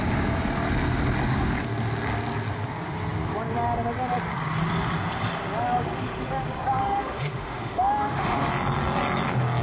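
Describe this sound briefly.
A field of Street Stock race cars running laps on a paved oval, their engines droning throughout.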